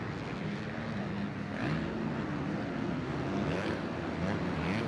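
Several motocross bikes racing, their engines revving up and down over and over, with more than one bike heard at once.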